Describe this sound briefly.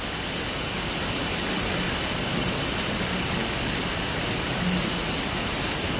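Steady background hiss of room tone and recording noise.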